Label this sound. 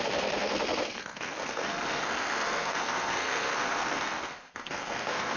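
machine gun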